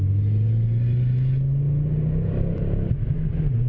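Car engine heard from inside the cabin, pulling steadily with its pitch slowly rising, then dropping lower and holding steady about three and a half seconds in.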